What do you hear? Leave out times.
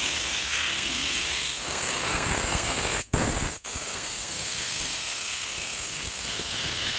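Handheld steam gun jetting steam in a steady, loud hiss during interior car cleaning.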